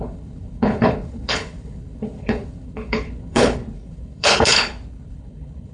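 Small ball-peen hammer tapping a steel punch to drive the bushing in a lathe change gear, with the gear resting on a wooden block. About ten sharp metallic taps come at irregular intervals, and the last few are the loudest.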